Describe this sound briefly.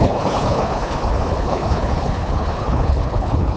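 Storm-driven lake waves surging and splashing around a post at the water's edge, with strong wind buffeting the microphone.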